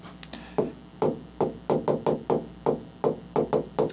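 Stylus pen tapping and clicking on a touchscreen whiteboard's glass while writing a word: an uneven run of light taps, several a second.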